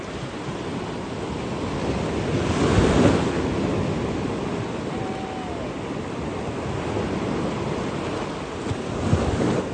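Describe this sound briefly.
A steady wash of sea waves and wind, with gusts of wind hitting the microphone several times.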